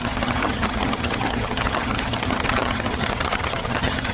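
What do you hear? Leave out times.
Steady rain falling on a wet concrete enclosure, with a steady hum in the background that breaks off and returns several times.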